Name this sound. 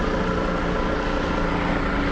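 boat engine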